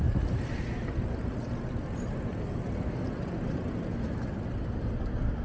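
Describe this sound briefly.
Steady low rumble of wind and road noise from a moving bicycle, with city street traffic around it.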